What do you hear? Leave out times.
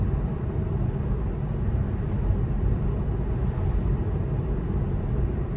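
Steady low road and tyre noise heard inside the cabin of a Tesla electric car driving at road speed, with no engine sound.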